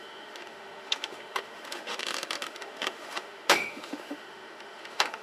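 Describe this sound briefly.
Hands working the plastic lower dashboard trim cover of a Tesla Model S loose.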